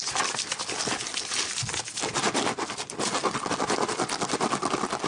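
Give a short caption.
Close, crackly crinkling and tearing of plastic and paper packaging as small makeup items are unwrapped and handled. The rustling is dense and full of small clicks.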